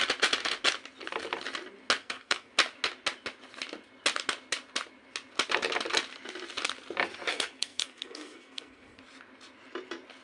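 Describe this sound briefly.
Paper crinkling and rustling as a paper envelope is handled and cut open with scissors, with runs of quick clicks and snips and a few sharper knocks.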